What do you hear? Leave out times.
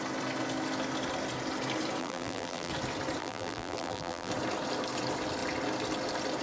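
Water from a 12-volt marine sump pump pouring and splashing down over the straw pads of an evaporative swamp cooler, with the steady hum of the cooler's 12-volt car radiator fan running alongside.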